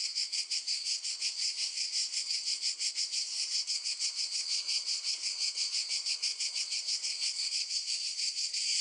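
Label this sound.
cricket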